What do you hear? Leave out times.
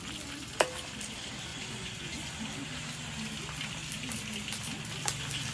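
Hot oil sizzling and crackling steadily in a wok.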